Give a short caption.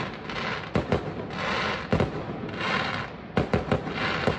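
Fireworks display.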